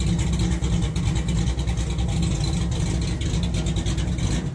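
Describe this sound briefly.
A 388 cubic-inch small-block Chevrolet V8 with Holley Sniper EFI idling steadily at about 800 rpm, with the throttle closed.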